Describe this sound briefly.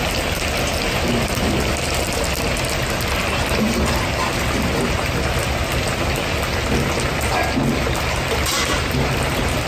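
Starch-battered chicken thigh pieces deep-frying in a wok of oil: a steady bubbling crackle, like rain.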